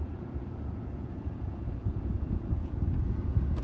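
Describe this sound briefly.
Steady low rumble inside the cabin of a 2017 BMW 740i sedan.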